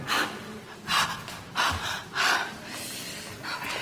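A person breathing hard in four short, audible breaths, about two thirds of a second apart.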